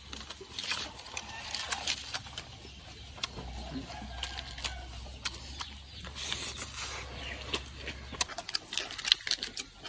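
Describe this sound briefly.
A cooked cow stomach and its green contents being torn and picked apart by hand on crumpled aluminium foil.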